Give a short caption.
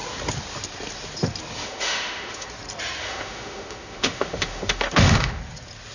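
A bunch of keys jangling, with scattered clicks and knocks as they are handled in the van's cab.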